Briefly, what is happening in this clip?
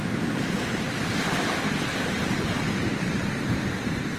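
Small sea waves breaking and washing up on a sandy shore.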